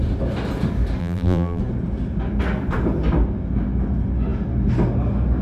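Running noise of a moving passenger train coach, heard from on board: a steady low rumble from the wheels and bogies with several scattered knocks and clicks.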